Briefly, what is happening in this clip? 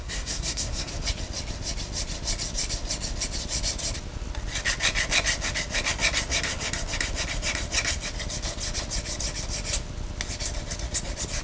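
Steel on the milling machine being cut or scraped.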